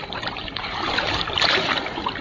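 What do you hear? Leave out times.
Shallow seawater sloshing and trickling.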